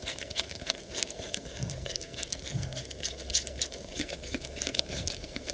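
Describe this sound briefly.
Small irregular clicks and scrapes of a Rodac air drill's metal housing being handled and screwed back together by gloved hands.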